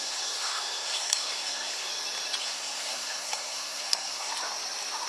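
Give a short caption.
Forest ambience.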